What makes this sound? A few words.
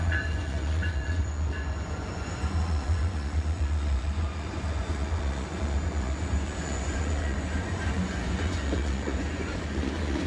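freight train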